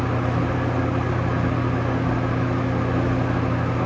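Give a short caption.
Steady low electric hum with a faint even hiss: background noise of a running appliance or fan in the room.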